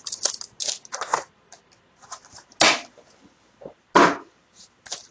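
Trading card box and foil-wrapped pack being handled on a desk. Light crinkling and small clicks, then two sharp knocks about a second and a half apart.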